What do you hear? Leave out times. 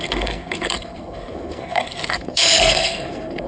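Mountain bike riding a dirt singletrack.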